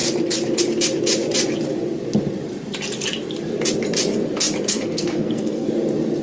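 Finger-pump mist bottle of Lindy's colour spray squirted onto a craft mat in quick short pumps: a rapid run of about ten squirts, a pause about one and a half seconds in, a second run of several squirts, and one last squirt near the end.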